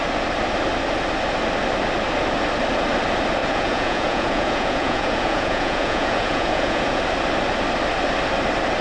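A large waterfall rushing: a loud, steady noise of falling water.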